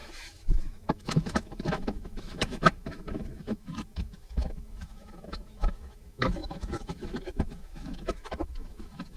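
Plastic interior trim of a Toyota Land Cruiser 100's rear liftgate being pried and worked loose by hand: irregular clicks, taps and scraping of the panel and its clips, with a sharper snap about half a second in and another a little past the middle.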